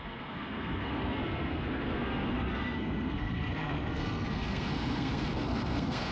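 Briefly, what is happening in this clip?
Twin-engine widebody jet airliner on landing approach passing low and close.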